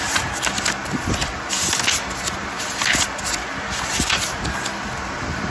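Paper planner pages being turned by hand: a soft paper rustle with a few sharp ticks as pages flick over.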